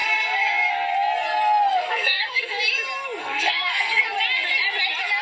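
Fast, high-pitched, unintelligible chatter of a woman's voice, sped up, with the pitch jumping and bending rapidly.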